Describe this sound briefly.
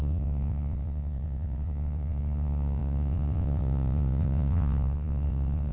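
Harley-Davidson Milwaukee-Eight 117 V-twin running through TAB Performance slip-on mufflers, accelerating through the gears.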